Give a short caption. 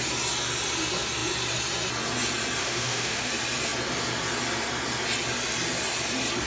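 Glassworking bench torch burning with a steady hiss as glass tubing is heated in its flame.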